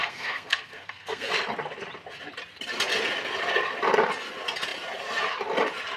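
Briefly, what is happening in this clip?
Shovels scraping through wet concrete and knocking against concrete-carrying pans as they are filled by hand, a run of irregular scrapes and clanks.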